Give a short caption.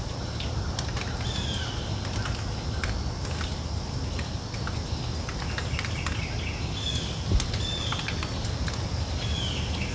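Steady low wind rush through the storm-wet woods, with scattered sharp ticks of water dripping from the leaves. A bird gives short, high, downward-sliding calls about a dozen times, in loose clusters.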